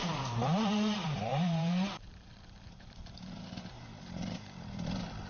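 TM 80 two-stroke dirt bike engine revving under load on a steep trail climb, its pitch dipping and rising with the throttle. About two seconds in it cuts off abruptly to a quieter, more distant bike engine.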